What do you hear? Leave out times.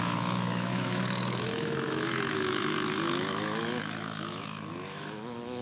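Off-road vehicle engines, a side-by-side UTV and quad ATVs, running on sand dunes and revving, the pitch rising and falling several times.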